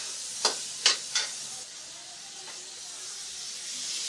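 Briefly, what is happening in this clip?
Food frying in hot oil in an aluminium pot on a gas stove, stirred with a metal slotted spoon that clinks against the pot.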